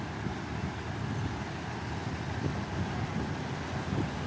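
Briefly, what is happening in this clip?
Heavy earthmoving machinery running: a steady low engine rumble from an excavator and dump trucks.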